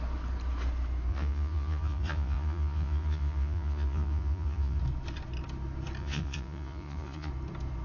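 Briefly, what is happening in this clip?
Small metallic clicks and rattles of copper electrical wires and wire strippers being handled, over a steady low rumble.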